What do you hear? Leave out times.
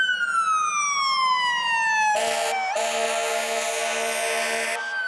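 Fire engine siren wailing.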